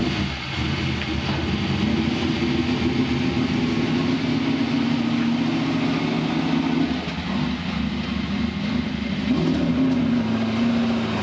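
V8 Supercar racing engine running at a steady idle, its pitch wavering with small rises and dips.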